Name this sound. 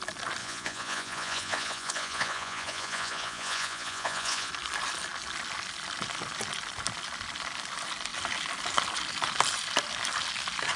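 frying bacon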